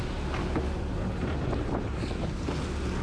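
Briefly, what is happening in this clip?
Strong wind buffeting the microphone aboard a fishing boat in stormy weather: a steady low rumble with scattered short clicks.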